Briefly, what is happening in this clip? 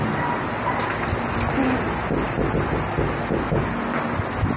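Footsteps on concrete pavement: a string of soft, irregular steps over a steady faint hiss.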